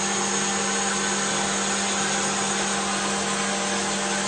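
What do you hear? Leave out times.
Subaru Baja's flat-four engine idling with the A/C compressor and electric cooling fans running during an R134a recharge, a steady loud hum with no change.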